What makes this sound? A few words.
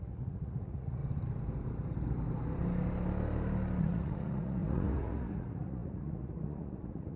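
motor scooter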